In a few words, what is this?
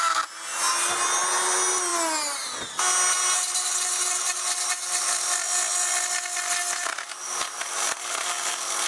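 die grinder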